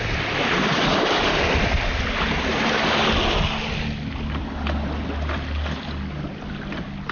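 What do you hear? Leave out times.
Water rushing and splashing along the hull of a Comfortina 32 sailing yacht under way, coming in loud swells as the bow wave breaks, with wind on the microphone.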